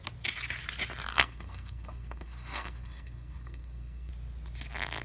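Glossy paper pages of an album photobook being handled and turned, a few soft rustles and swishes.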